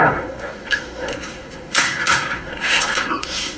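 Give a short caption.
Wooden chopsticks and spoons tapping and clinking against ceramic bowls and plates while eating, in scattered, irregular knocks.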